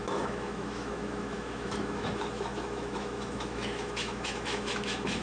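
A sharp knock about a third of a second in, then a wire whisk ticking and scraping against a mixing bowl as egg and milk are beaten together. The ticks are sparse at first and come about three a second near the end.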